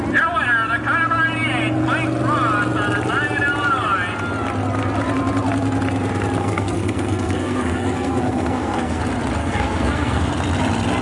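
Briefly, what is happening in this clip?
Modified race cars' engines running in a steady drone, with a man's voice talking over it at times.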